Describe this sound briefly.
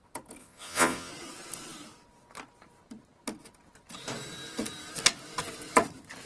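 Power drill boring out rivets in an aluminium panel in three short bursts, with clicks as the bit catches.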